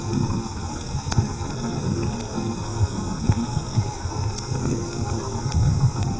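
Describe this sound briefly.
Muffled underwater rumble picked up by a compact camera sealed in a plastic-bag housing while snorkelling.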